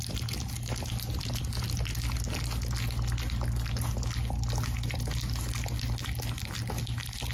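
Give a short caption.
French bulldog puppies lapping and smacking at wet mash in a stainless steel feeding dish.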